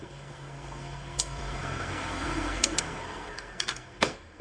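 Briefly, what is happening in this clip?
Scattered metal clicks and clinks of hand tools and bolts as the alternator cover of a Honda Wave S100 engine is fitted and bolted down with a T-handle socket wrench.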